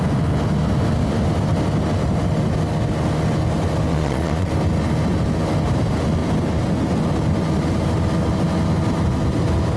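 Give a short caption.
Italjet Dragster 125 cc scooter engine at full throttle on a top-speed run.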